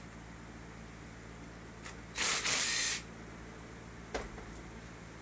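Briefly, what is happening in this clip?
DeWalt cordless impact driver running in short bursts on the bolts of a Honda BYBA transmission case during teardown.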